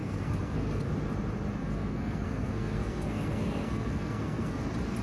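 Car engine running with road noise, heard from inside the cabin while driving: a steady low hum.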